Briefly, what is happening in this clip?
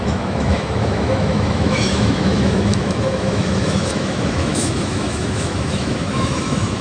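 Stadler FLIRT ETR 170 electric multiple unit passing close by.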